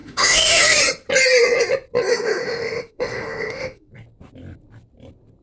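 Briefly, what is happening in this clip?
A young pig squeals loudly as it is lifted by hand out of its pen.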